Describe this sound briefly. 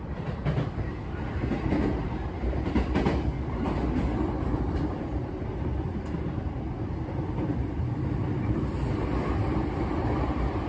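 JR Keiyo Line rapid train running, heard from inside the passenger car: a steady rumble of wheels on rail.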